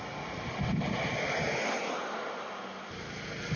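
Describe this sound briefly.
A motor vehicle running by with a low engine hum and broad road-and-wind noise, with a couple of thumps on the microphone.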